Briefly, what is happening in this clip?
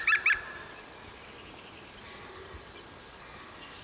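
European green woodpecker giving its yaffle.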